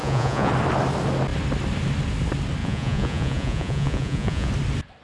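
Outboard motor of an aluminum skiff running at speed: a steady, loud drone over the rush of the hull through the water, with wind on the microphone. It cuts off suddenly about four and a half seconds in.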